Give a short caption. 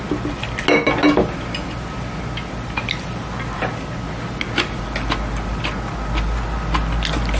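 A spoon clinking and scraping against ceramic and glass bowls while eating, in scattered light clicks.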